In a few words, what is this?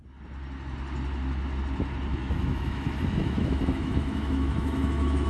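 diesel train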